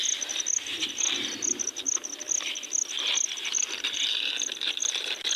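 An insect, likely a cricket, chirping steadily in short high pulses about two to three times a second, with the crinkling and rustling of a thin plastic bag being handled and opened.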